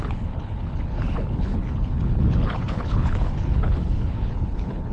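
Wind rumbling on the microphone over water splashing and lapping against a kayak hull, with a few faint knocks.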